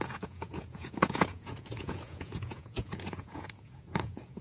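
Fingers picking and peeling packing tape off a cardboard toy box: faint, irregular scratching and short tearing crackles, a little louder about a second in and again near the end.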